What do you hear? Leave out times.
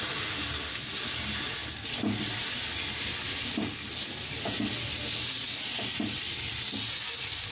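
Dosa batter sizzling steadily on a hot tawa griddle as a ladle spreads it in a spiral. A few short knocks of the ladle on the pan come through.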